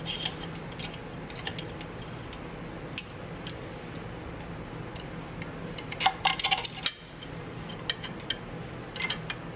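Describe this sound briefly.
Steel motor bolts clicking and clinking against the motor's end housing as they are lined up, threaded in and turned, in scattered light clicks with a few short runs of clinking.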